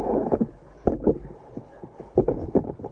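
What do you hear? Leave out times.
Danza drummers beating large bass drums in a rhythmic pattern.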